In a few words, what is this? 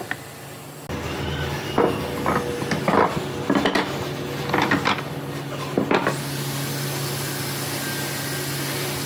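wood knocking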